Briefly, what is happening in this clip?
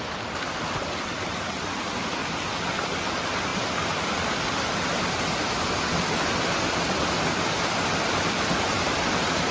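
Small waterfall on a rocky mountain creek.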